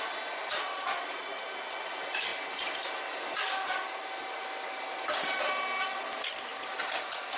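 Puffed rice cake machine running: a steady mechanical hum with irregular sharp clicks and knocks. The loudest knock comes a little before five and a half seconds in.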